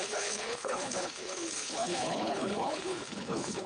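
Voices talking over chopped meat frying on a flat-top griddle.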